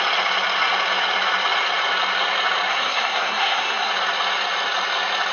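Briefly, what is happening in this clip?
Recorded diesel engine sound from an HO scale E8A model's LokSound 5 sound decoder, played through the model's small onboard speakers: a steady engine drone with a rattling edge, slowly getting quieter over the stretch.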